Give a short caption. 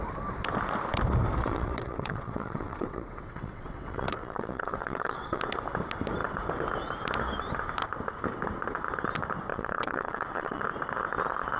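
Aerial fireworks shells bursting overhead: a string of sharp cracks at irregular intervals.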